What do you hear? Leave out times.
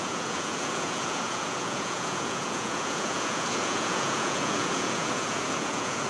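Heavy rain pouring steadily, a dense even hiss of rain falling on the street, roofs and trees.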